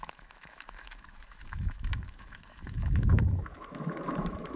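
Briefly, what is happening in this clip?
Muffled underwater sound picked up by a submerged camera: water gurgling and sloshing.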